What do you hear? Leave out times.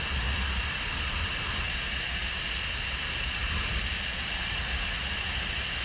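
Loud, steady rush of airflow over the microphone of a wingsuit pilot's camera in flight.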